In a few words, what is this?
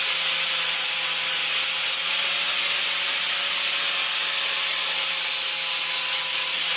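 angle grinder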